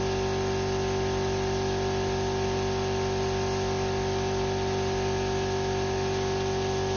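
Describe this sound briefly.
Steady, unbroken hiss of compressed air during spray painting of a car shell in a spray booth, over a constant motor hum.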